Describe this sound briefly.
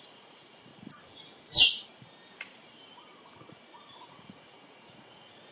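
Squirrel calling.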